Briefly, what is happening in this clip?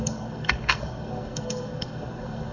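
Scattered clicks of a computer mouse and keyboard during editing: about eight sharp clicks, several in quick pairs, over a faint steady hum.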